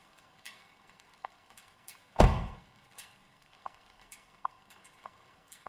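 A BMW saloon's door shut with a single heavy thunk, followed by high-heeled shoes clicking on a concrete floor, about two steps a second, over a faint steady hum.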